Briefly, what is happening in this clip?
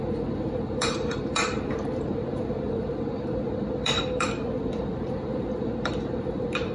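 Metal spoon stirring chopped salsa in a glass bowl, with sharp, irregular clinks of the spoon against the glass, a dozen or so, a few of them loud. A faint steady hum runs underneath.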